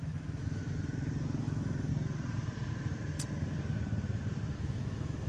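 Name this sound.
motorcycle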